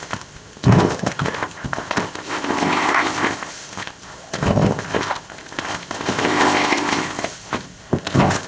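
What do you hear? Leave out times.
A soft foam sponge squeezed and kneaded by hand in a sink full of thick shaving-cream lather.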